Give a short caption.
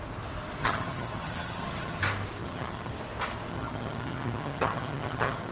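Construction-site and street-traffic ambience.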